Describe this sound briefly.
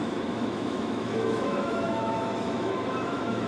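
An electric train standing at the platform, its on-board equipment humming steadily with a regular low throb.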